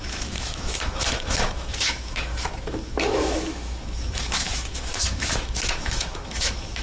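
Tarot cards being drawn off a deck and laid down on a cloth-covered table: a run of light card flicks and snaps, with a few softer brushing sounds in between.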